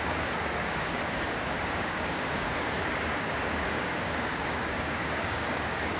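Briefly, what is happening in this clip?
Steady rain falling, an even hiss.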